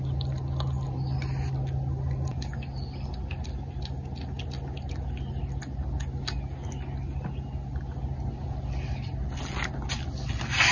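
A cat eating wet food from a plate: quiet, quick chewing clicks over a steady low hum, with a brief louder noise a little over ten seconds in.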